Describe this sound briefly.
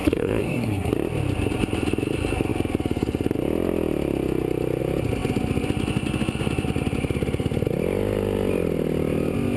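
Dirt bike engine running at low speed, its revs rising and falling again and again with the throttle, with clatter and scraping from the rocky ground.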